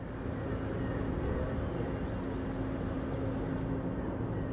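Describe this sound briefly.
Steady diesel engine noise from idling backhoe loaders.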